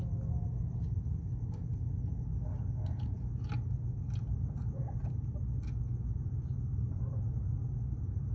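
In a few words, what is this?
chicken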